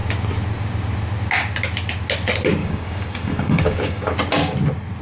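A few light clicks and knocks of kitchen utensils being handled around a stainless-steel pressure cooker, scattered irregularly, the sharpest one near the end.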